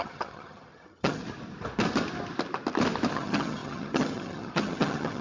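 Fireworks bursting in quick succession. A few bangs at the start, then about a second in a dense run of sharp bangs over a steady crackle, easing off near the end.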